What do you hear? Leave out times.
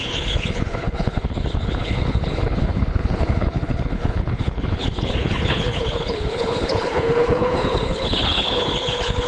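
Electric indoor go-kart (OTL Storm) at racing speed: a motor whine rising and falling in pitch with speed, over a loud rush of wind and track noise, with short high squeals several times as it takes the corners.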